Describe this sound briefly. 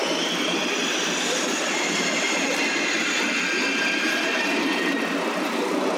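Railway station ambience.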